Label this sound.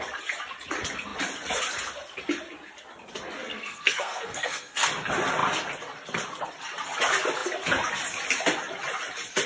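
water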